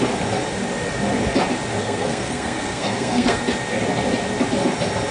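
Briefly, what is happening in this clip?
Steady background rumble with a few scattered light knocks and plastic rustling as a plastic tub of batter is tipped into a plastic piping bag held in a steel mug.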